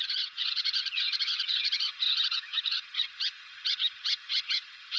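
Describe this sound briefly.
Little terns calling.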